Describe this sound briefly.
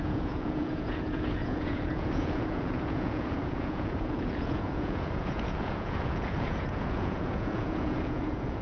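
Wind rushing over the microphone of a mountain bike descending asphalt at about 45 km/h, with a steady hum from its knobby tyre rolling on the road that fades in and out.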